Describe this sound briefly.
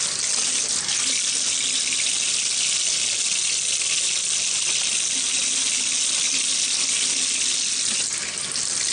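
Kitchen tap running steadily into a stainless steel sink, the stream splashing over plastic parts being rinsed under it. Its sound briefly changes a few times as hands and parts move in and out of the stream.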